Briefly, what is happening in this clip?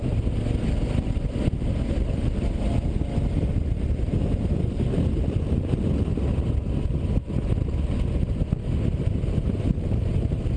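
Yamaha Super Ténéré's parallel-twin engine running under way, its pitch rising and falling a little through the bends, mixed with heavy wind rush on the bike-mounted microphone.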